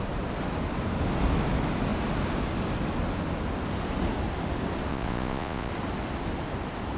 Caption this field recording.
On the coast, Sound of the waves, Very hot weather, Zoom H6+ Rode NT4